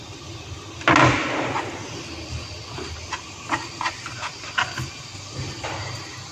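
A sharp knock about half a second in, then a run of light taps and clicks as fingers pick and sweep chopped celery off a plastic cutting board, over a faint steady hiss.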